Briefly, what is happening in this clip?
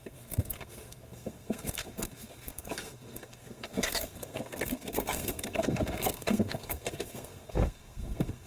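Irregular clicks, taps and clatters of hand tools and metal hose fittings being handled as hydraulic hoses are unbolted and pulled off a convertible-top pump.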